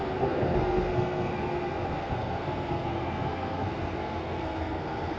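Kintetsu 1010 series electric train running at speed between stations, heard from on board: a steady rumble of wheels and running gear. A steady hum fades away over about the first two seconds.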